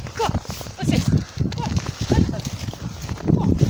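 Footsteps crunching through thin snow at a walking pace, about two steps a second, with a few brief high vocal sounds over them.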